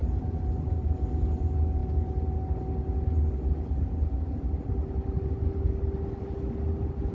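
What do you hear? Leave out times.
ADL Enviro 200 bus under way.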